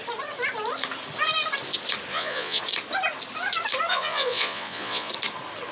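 A kitchen knife cutting through a soft block of congealed blood and knocking on a wooden chopping board, about six sharp knocks roughly a second apart. High wavering calls sound in the background.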